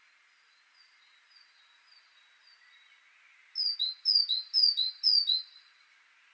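Great tit singing: faint repeated two-note phrases for the first three seconds, then four loud two-note phrases about half a second apart, each a high note dropping to a lower one.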